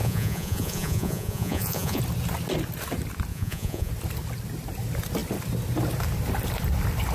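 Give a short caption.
Low wind rumble on the microphone along a bay shore.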